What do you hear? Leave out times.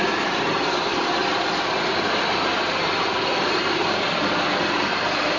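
Steady hiss of a butane blow torch burning the surface of a wooden vase turning on a wood lathe, over the lathe motor's hum with a faint steady whine.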